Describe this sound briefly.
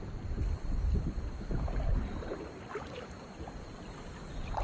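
Kayak being paddled down a shallow river: running water washing and lapping against the hull, with the dip and splash of double-bladed paddle strokes and a few sharper splashes now and then.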